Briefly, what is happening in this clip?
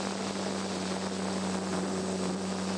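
Brushless direct-drive electric motor and propeller of a GWS Slow Stick RC plane in flight, heard from a camera mounted on the plane: a steady drone over a rushing hiss.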